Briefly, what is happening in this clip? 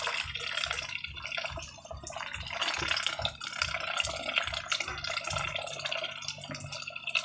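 Domestic ducks dabbling wet feed from metal bowls: a steady, busy mix of wet slurping, splashing and quick clicks of their bills.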